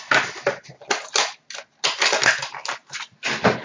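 Card-box packaging being handled: a fast, irregular run of crackles, clicks and knocks as boxes and wrapping are moved about.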